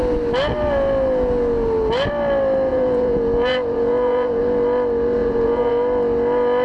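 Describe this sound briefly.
Lexus LFA's 4.8-litre V10 exhaust, heard at the tailpipes, falling in pitch as the car slows.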